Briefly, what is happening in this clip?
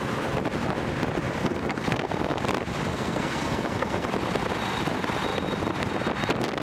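Steady wind rush and road noise from a car driving along, with wind buffeting the microphone.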